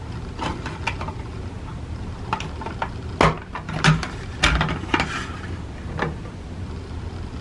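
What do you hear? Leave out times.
Plastic clicks and rubbing from a personal cassette player being handled, its buttons and cassette door worked. Scattered sharp clicks throughout.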